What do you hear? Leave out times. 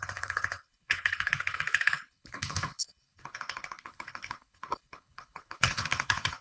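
Custom mechanical keyboard with linear switches and XDA-profile PBT keycaps (Feker FK84T kit, Akko CS Vintage White switches) being typed on. Short runs of keystrokes separated by pauses.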